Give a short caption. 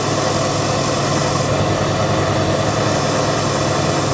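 Bench grinder with a wire wheel running steadily.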